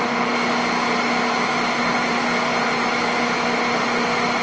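A steady machine hum with a constant low tone and an even noise over it.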